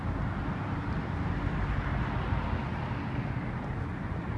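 Steady low rumble of city traffic, with wind on the microphone.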